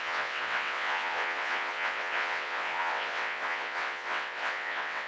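Audience applauding: a steady, even spread of clapping that begins to ease off near the end.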